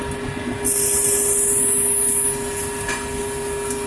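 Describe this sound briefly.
Fried rice cooking in a hot wok over a steady kitchen hum.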